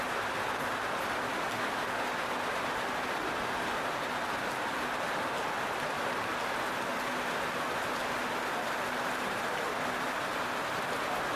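Steady hiss of rain falling, with faint scattered drop ticks and no change in level.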